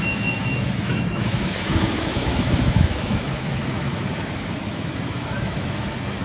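Steady hiss of background air noise in a large, empty indoor hall, with a faint high steady tone that stops about a second in.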